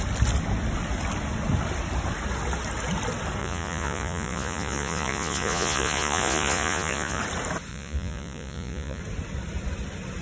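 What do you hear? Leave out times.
Floodwater running over pavement and pouring into a street storm drain.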